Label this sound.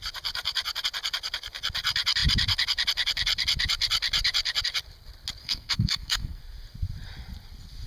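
fire starter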